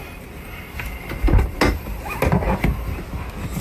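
Someone getting out of a parked car: a few sharp clicks and knocks from the seatbelt and the car door, the sharpest just before the end.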